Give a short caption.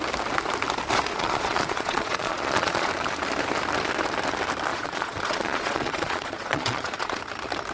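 Steady rain pattering.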